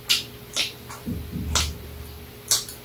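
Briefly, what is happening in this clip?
Eating and food-handling sounds at a low table.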